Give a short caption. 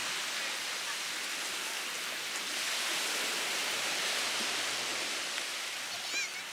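Steady wash of surf on a sandy beach, swelling and easing slowly as the waves come in.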